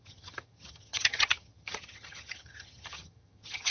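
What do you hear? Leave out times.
Brown kraft paper crinkling and rustling in irregular bursts as it is folded and creased around a book, with quiet pauses between bouts of handling.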